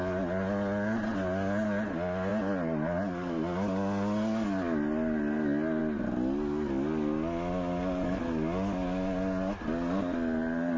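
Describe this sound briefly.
Dirt bike engine revving up and down under the rider's throttle.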